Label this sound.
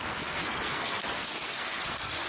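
ocean waves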